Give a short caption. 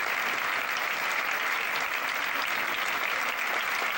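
Theatre audience applauding.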